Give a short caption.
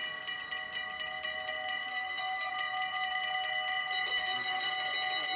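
Dutch level-crossing mechanical bells ringing with rapid, continuous strokes. A series of different crossings' bells, each ringing at its own pitch, is cut together.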